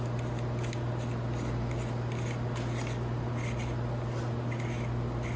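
Steady low electrical hum with a few faint, irregular scrapes and clicks of hand work on a throttle cable's soft-metal end fitting.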